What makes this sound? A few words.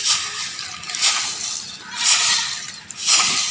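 broom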